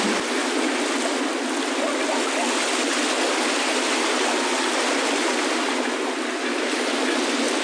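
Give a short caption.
Small waves lapping on a sandy beach.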